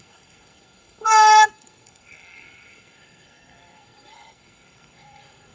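Zwartbles lambs bleating faintly in reply to a shepherd's call, several wavering bleats in the second half. About a second in, one loud, short, steady-pitched call from the shepherd calling the flock in.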